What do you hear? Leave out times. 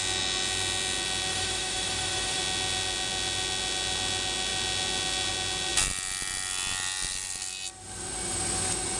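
SCM Compact 23 K throughfeed moulder running steadily, its motors and spinning cutter heads giving a loud whine made of many steady tones as wood is fed through.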